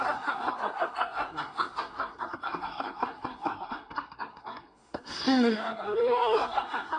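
A person giggling in a long run of quick, rapid bursts, then, after a brief pause about four and a half seconds in, a voice calling out in short sliding tones.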